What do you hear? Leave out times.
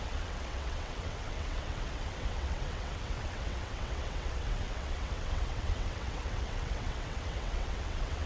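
Steady rush of a mountain stream and waterfall, with a deep rumble underneath.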